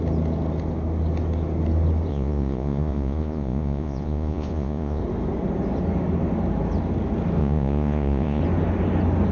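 A distant engine's steady low drone, with a few faint short clicks.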